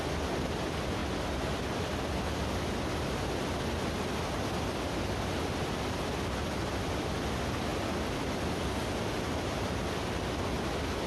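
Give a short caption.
Steady, even rushing noise that runs without breaks or distinct events.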